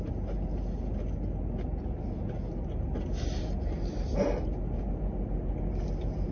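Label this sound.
car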